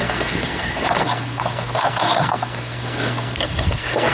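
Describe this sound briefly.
Clicks and knocks of a motorcycle's seat and plastic tail bodywork panels being lifted off and handled, in two clusters, over a steady low hum.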